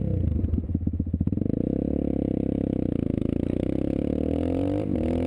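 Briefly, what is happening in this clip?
Dirt bike engine running under way.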